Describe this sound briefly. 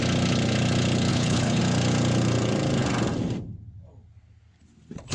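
Milwaukee cordless impact wrench hammering rusted truck-bed mounting bolts loose.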